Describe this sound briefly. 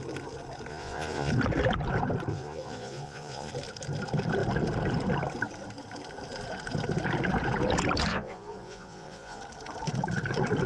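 Scuba diver breathing underwater through a regulator.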